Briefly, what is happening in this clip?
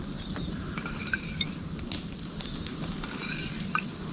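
Crayfish chunks sizzling faintly in a wire grill basket over campfire coals as liquid is poured on from a mug.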